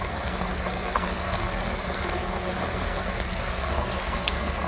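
Chicken gravy boiling in a clay pot (mann chatti): a steady bubbling hiss with small scattered pops and a faint low hum underneath. The gravy is bubbling down as its water cooks off around the now-tender chicken.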